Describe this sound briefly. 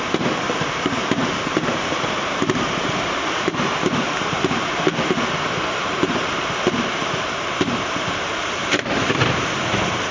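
Fireworks going off.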